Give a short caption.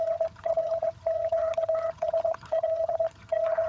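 Morse code (CW) heard from a (tr)uSDX QRP transceiver's speaker: a single steady mid-pitched tone keyed on and off in dots and dashes, a station's CW signal being copied on the 40 m band.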